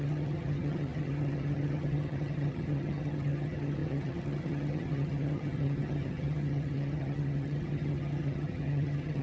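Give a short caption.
Engine and road noise of a moving car heard from inside the cabin: a steady low drone.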